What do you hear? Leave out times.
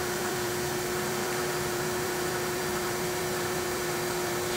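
1977 Ikeda RM-1375 radial arm drill lowering its arm down the column under power: a faint, steady hum at one pitch.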